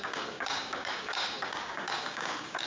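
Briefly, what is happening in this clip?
Table tennis rally.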